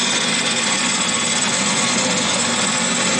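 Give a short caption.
Reece 101 keyhole buttonhole sewing machine running its stitching cycle with a steady mechanical clatter and motor hum.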